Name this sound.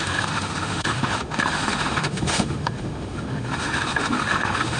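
palette knife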